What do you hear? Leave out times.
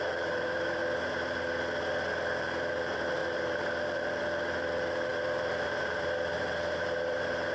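A Cessna 172's piston engine and propeller drone steadily inside the cockpit in flight, at a constant power setting.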